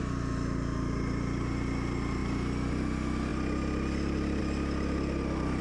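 Engine of an engine-swapped Poulan riding lawn mower running steadily as the mower is driven.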